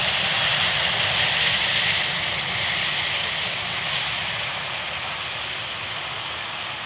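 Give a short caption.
Boeing 757-200 jet airliner's engines on the landing rollout.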